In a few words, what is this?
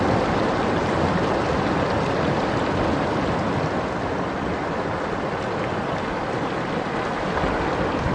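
ambient noise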